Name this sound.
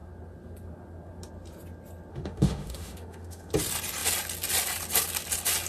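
plastic wrap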